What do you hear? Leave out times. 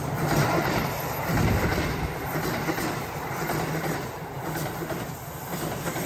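KiHa 85 diesel railcar running past close by, its wheels clattering over the rail joints over a steady low engine hum.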